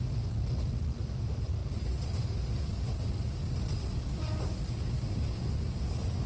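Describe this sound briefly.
Kanto Railway KiHa 532 diesel railcar under way, heard from inside the car: a steady low engine drone over wheel-on-rail rumble.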